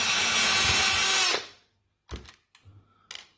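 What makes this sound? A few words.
electric screwdriver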